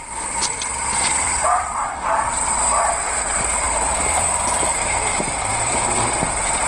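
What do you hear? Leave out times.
A 16mm-scale live-steam garden railway locomotive running with its train, giving a steady hiss of steam.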